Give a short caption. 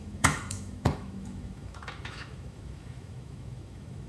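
A thin metal pick scratching and crumbling pressed eyeshadow out of the pans of a plastic palette, a dense run of fine scratches and clicks.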